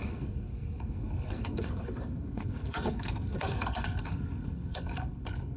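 Straight ratcheting wrench clicking in short irregular runs as a fastener is worked loose, with a few sharper metal clinks about two and a half and three and a half seconds in.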